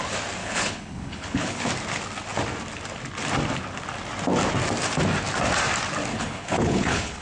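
Plastic wrapping rustling and crinkling against cardboard as a wrapped foot massager is handled and lifted out of its box, with two dull thumps, the louder one near the end.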